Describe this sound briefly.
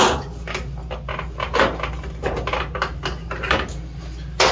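Sharp plastic knocks and clicks from a Maytag dryer's control console being handled and pried up, about seven or eight separate knocks spread through, over a steady low hum.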